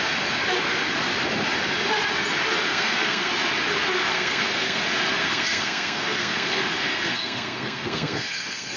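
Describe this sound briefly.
Coal train passing: the steady rush and clatter of the coal cars' steel wheels on the rails.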